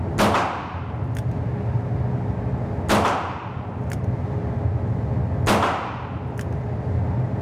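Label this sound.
revolver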